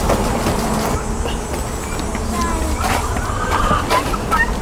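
Chickens clucking and chirping faintly, short calls coming more often in the second half, with a few light knocks.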